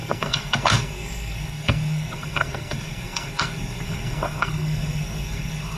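Hard plastic puzzle blocks clicking and knocking against each other and the plastic base as they are fitted and lifted off: a handful of sharp clicks, the loudest about half a second in.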